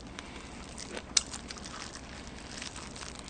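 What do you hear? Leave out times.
Close-miked eating of fried chicken: scattered crunchy bites and chewing.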